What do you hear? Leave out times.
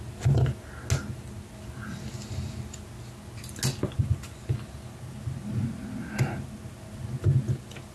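Small metal hand tools, pliers and a wire crimper, clicking and snapping as they squeeze a small gold bullet connector on a wire. The clicks are short and irregular.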